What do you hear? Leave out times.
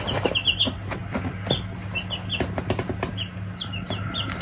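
Two-week-old chicks peeping: repeated runs of quick, high chirps, with scattered light clicks and scratches, over a steady low hum.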